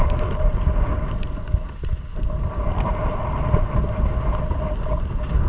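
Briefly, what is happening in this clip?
Wind noise on the microphone over a small boat's motor running steadily with a constant whine.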